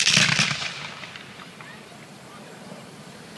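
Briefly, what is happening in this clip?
Aerial fireworks shells bursting overhead: a string of sharp booms at irregular intervals, some in quick clusters of two or three, each trailing off.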